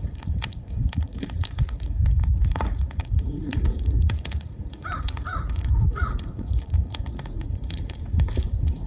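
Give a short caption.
Wood fire crackling and popping in a steel fire pit, with sharp irregular snaps and a low rumble underneath.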